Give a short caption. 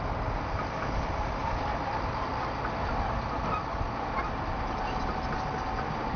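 Komatsu D60P crawler bulldozer's diesel engine running steadily as it pushes soil with its blade.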